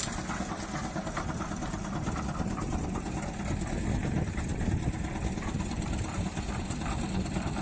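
Engine-driven concrete mixer running steadily, its rotating drum tipped to discharge concrete down a chute.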